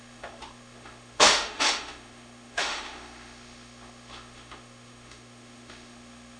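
Sharp plastic knocks from a jump starter and its leads being handled while a fan is hooked up: two knocks about one and a half seconds in and a third a second later. A small 12-volt fan motor hums steadily underneath.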